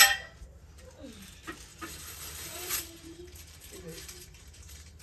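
Bed frame pieces clattering as they are set down, with a sharp knock in the first half-second, then quieter handling noise and a light knock near the end.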